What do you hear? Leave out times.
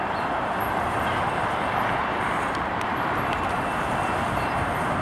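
Steady background road-traffic and wind noise.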